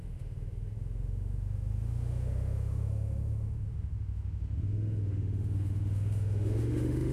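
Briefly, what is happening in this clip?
Adventure motorcycle engine running under way.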